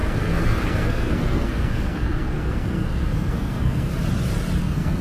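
Steady street noise: a low traffic rumble with wind buffeting the microphone.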